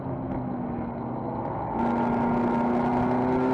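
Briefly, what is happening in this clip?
Toyota Celica race car's 5S-FE four-cylinder engine running hard, heard from inside the stripped cabin.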